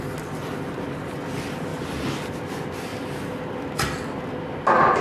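Bowstring of a small maple kids' bow released with a single sharp snap about three and a half seconds in as an arrow is shot. About a second later a louder knock follows and fades over half a second.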